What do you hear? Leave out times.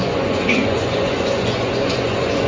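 Water in a bathtub during a child's hair wash.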